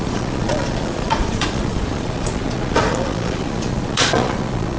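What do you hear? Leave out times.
Scattered light clicks and clinks of kitchen utensils and dishes, irregularly spaced.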